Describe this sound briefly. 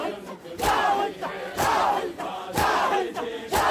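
A large crowd of men performing matam.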